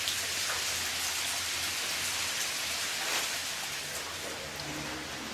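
Steady rush of falling water splashing onto rock and into a pool, with scattered individual drops.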